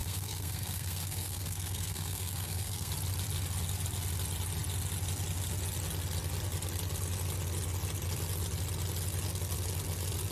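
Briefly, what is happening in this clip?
Pro Modified drag cars' engines idling loudly with a steady low drone.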